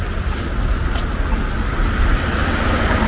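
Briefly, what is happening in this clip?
City street traffic: cars driving past.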